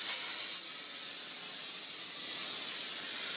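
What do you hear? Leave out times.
Plasma cutting torch on a Kinetic K5000xmc CNC plasma machine cutting through metal plate: a loud, steady hiss with a constant high-pitched whine from the arc.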